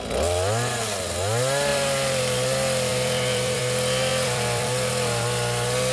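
Small Stihl two-stroke chainsaw revving up about half a second in, dipping briefly, then held at steady high revs as it cuts into a coconut palm trunk.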